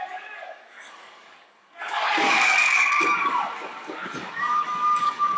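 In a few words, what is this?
crowd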